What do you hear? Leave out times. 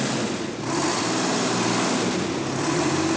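Detroit Diesel 12V71TA, a turbocharged two-stroke V12 diesel, running on a test stand. Its speed rises and falls several times.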